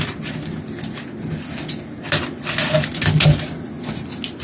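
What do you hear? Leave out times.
Long leaves of a large houseplant rustling and crinkling as they are handled and old leaves are pulled off, with irregular clicks and a few sharper snaps.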